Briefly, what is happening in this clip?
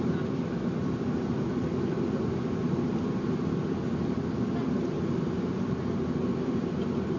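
Boeing 737 jet engines at low taxi power, heard inside the passenger cabin as a loud, steady, low hum that holds level throughout.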